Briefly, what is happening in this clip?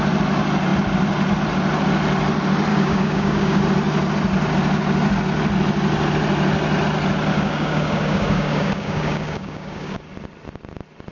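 Ford six-cylinder flathead truck engine in a Funk-converted 1952 Ford tractor idling steadily with a low, even hum.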